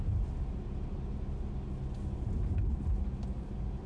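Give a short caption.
Car driving on a wet road, heard from inside the cabin: a steady engine and tyre rumble with scattered faint ticks.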